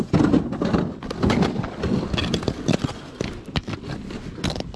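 Footsteps crunching over broken slabs of lake ice and crusted snow, a dense, irregular run of crunches and knocks.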